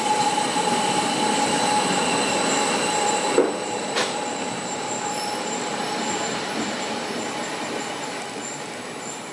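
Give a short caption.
ODEG Stadler KISS double-deck electric multiple unit pulling out and accelerating past: a steady electric traction whine with a tone rising as it gathers speed, wheels clattering over rail joints, louder as the cars pass.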